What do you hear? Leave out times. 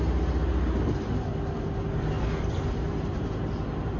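Scania K230UB bus heard from inside the cabin on the move.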